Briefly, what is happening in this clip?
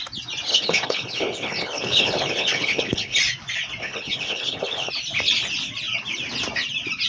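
A crowded flock of three-week-old Sasso and baladi chicks cheeping continuously, a dense mass of high peeps.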